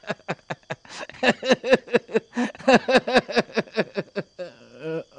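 A man laughing in quick repeated bursts, easing off into softer chuckles about four and a half seconds in, with crickets chirring faintly behind.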